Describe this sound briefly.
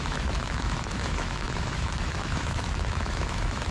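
Steady rain falling on wet stone paving, heard as a dense hiss of many fine drop ticks, with a low rumble underneath.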